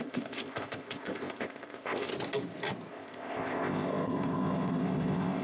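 A quick run of sharp clicks and knocks, then a steady mechanical whine from a small motor that starts about three and a half seconds in and holds for nearly three seconds.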